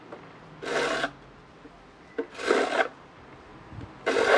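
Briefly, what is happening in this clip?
A knife blade scraping along a slender fishing rod in about twenty short strokes, some in quick pairs or runs.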